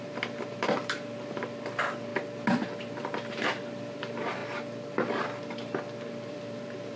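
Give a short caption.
Raw chicken being handled and cut up on a wooden cutting board: scattered irregular knocks, clicks and soft wet squishes.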